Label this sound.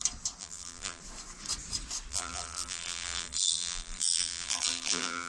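metal tools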